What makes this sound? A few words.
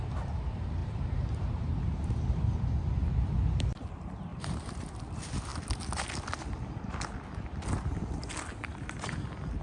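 footsteps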